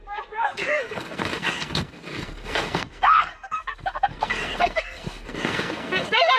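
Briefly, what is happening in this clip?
Red plastic snow sled sliding downhill over snow, a rough scraping noise, with short voiced exclamations from the rider and others over it.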